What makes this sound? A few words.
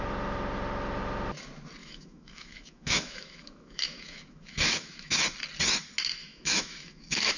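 spray can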